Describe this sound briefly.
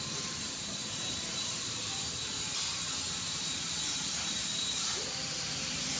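Steady hiss with a low hum underneath, broken only by a couple of faint knocks.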